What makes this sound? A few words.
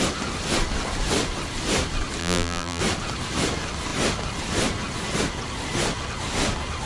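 swishing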